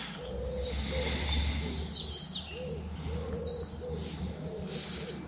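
Wild birds singing: quick bursts of high chirping and trilling songbird notes over a low, repeated cooing, with a faint steady low rumble underneath.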